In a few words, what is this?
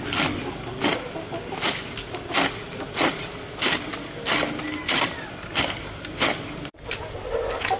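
hoe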